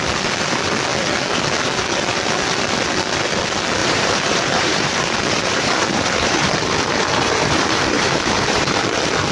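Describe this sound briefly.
Steady rain falling: an even hiss of drops with many small taps, holding at the same strength throughout.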